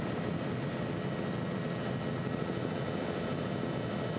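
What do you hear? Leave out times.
Helicopter engine and rotor noise heard from inside the cabin in flight: a loud, steady drone with a thin high-pitched whine running over it.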